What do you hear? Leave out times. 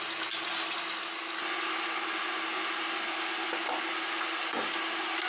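Duck meat frying in a pan, sizzling, with stirring.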